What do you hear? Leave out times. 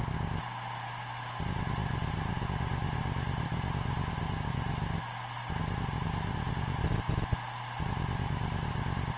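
Toshiba P300 HDWD130 3 TB 7200 rpm 3.5-inch hard drive, spun up and running from initialising into idle.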